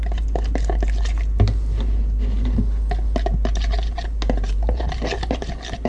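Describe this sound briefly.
Metal spoon stirring a thick pesto, lemon juice, garlic and olive oil marinade in a plastic measuring cup, with irregular clicks and scrapes as it knocks against the sides.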